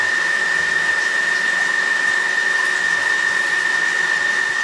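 Heated food-processor (robot-cooker) blade motor spinning at speed to remix a thick sweet potato and coconut milk purée, with a steady high whine.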